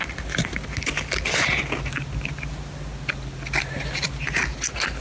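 Slime being squeezed and pressed by hand into a small plastic egg: irregular small crackles, squishes and clicks.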